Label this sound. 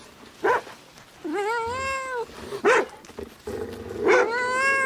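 duckling and kitten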